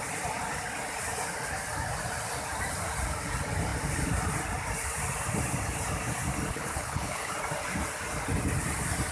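Floodwater overflowing the spillway gates of a reservoir dam, pouring over in a steady rushing roar with an uneven, gusty low rumble underneath.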